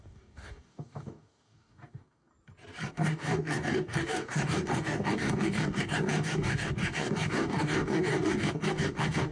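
A hand rasp (Surform-type file) shaving along a debarked wooden branch to smooth it: fast, even rasping strokes, about six a second, start about two and a half seconds in after a few faint clicks.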